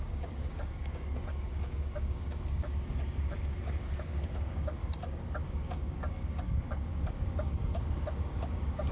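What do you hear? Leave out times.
DAF XF 480's 12.9-litre six-cylinder diesel (PACCAR MX-13) idling steadily, first heard from in front of the truck.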